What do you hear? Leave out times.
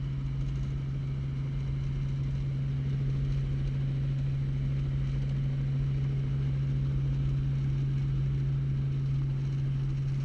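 Helicopter engine and main rotor running at a steady pitch, heard from inside the cabin as a loud, even low drone.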